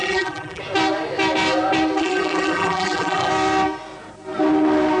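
Electric interurban train's horn sounding a chord in long blasts: one ends shortly after the start, a second holds for about three seconds, and a third begins near the end.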